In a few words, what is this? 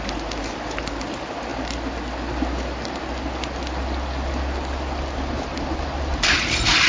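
water pouring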